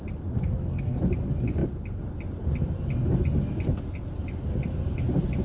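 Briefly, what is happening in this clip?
Car driving on a city road, heard through a dashboard camera: a low rumble of engine and tyres, with a faint, regular ticking.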